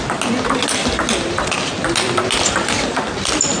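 Table tennis ball clicking off the bats and the table in a fast rally, a sharp knock every few tenths of a second.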